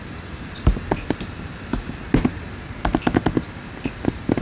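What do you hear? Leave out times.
Typing on a computer keyboard: irregular keystrokes, some single and some in quick runs, with short pauses between.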